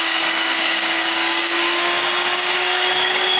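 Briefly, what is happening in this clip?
Aceline electric hand mixer running steadily, its beaters whisking eggs in a glass bowl into a light foam.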